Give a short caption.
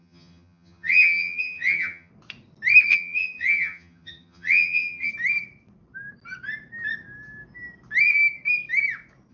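Cockatiel calling over and over.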